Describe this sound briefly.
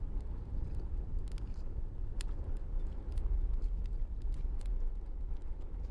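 Wind buffeting the microphone outdoors: a loud, uneven low rumble, with a few sharp clicks scattered through it.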